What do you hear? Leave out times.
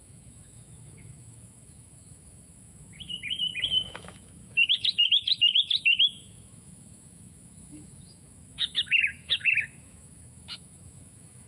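Sooty-headed bulbul (kutilang) calling in separate bursts.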